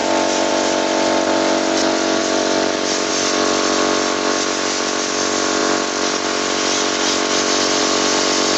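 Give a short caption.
Compressed-air blow gun hissing loudly and almost without pause as it blasts dust out of an open desktop PC case, surging and easing as the nozzle is moved, over a steady hum.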